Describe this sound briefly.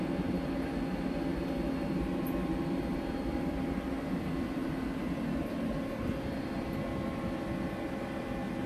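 Steady mechanical hum of a CNC vertical lathe in a machine shop, with several steady tones over a low noise.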